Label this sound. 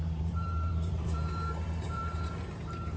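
backup alarm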